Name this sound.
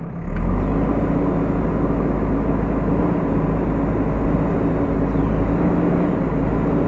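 backhoe loader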